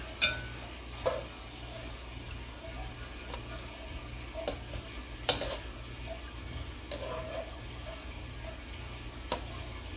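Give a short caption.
Sesame-coated pumpkin balls deep-frying in a pan of oil, a steady bubbling sizzle, with several sharp clinks of a wire mesh strainer against the pan.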